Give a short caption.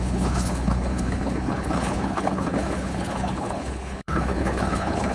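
Crawler bulldozer's diesel engine running steadily under load, with clinks and squeaks from the tracks as it pushes soil.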